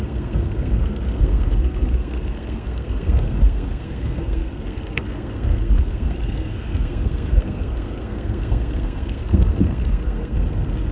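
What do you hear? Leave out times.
Inside a moving car's cabin on a rain-wet road: a steady low rumble of engine and tyre noise.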